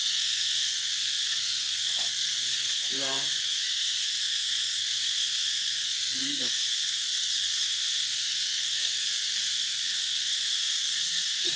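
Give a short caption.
Steady, high-pitched drone of insects, unbroken throughout. A few faint, short calls fall in pitch now and then.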